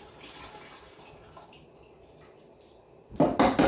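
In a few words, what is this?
liquid pouring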